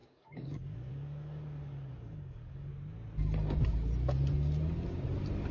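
Four-wheel-drive vehicle's engine heard from inside the cabin, its pitch rising and falling as it pulls up a steep off-road climb. About three seconds in it gets much louder, with a heavy rumble and a few knocks.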